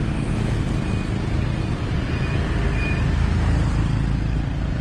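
Town street traffic ambience with motorbikes on the road, a steady noisy rumble heavy in the low end. It cuts off suddenly about four and a half seconds in.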